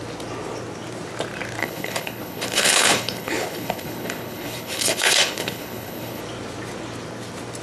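A deck of Uno cards being shuffled by hand: two short shuffles, about three seconds in and about five seconds in, the first the louder.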